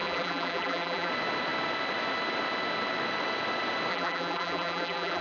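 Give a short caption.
Rotax 912UL four-cylinder engine and propeller of a Kolb Mark III ultralight running steadily in cruise flight, a constant whine over a broad rushing noise of airflow.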